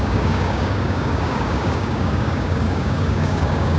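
Steady city street traffic: cars driving through an intersection close by, with a continuous low rumble of engines and tyres.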